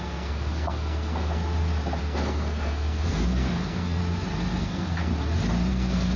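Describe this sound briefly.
Off-road race vehicle's engine revving hard and easing off again and again while it crawls over rock, its pitch rising and falling in bursts. Now and then a sharp knock from the chassis or tyres striking rock.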